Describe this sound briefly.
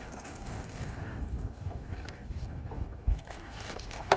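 Wind rumbling on the microphone over open water from a fishing boat.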